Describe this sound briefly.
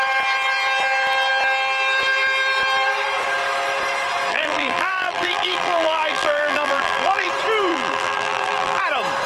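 Arena goal horn marking a goal: a short falling sweep.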